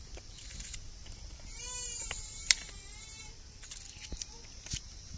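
A goat bleating twice in a wavering voice, with a sharp knock just before the second bleat and a few fainter knocks later.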